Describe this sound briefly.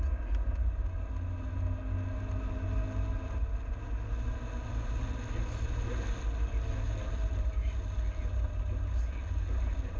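A vehicle driving over a dirt track: a steady, loud low rumble from travel and wind, with a faint engine note rising and falling as it speeds up and slows.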